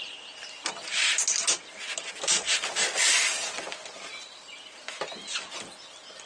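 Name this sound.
rifle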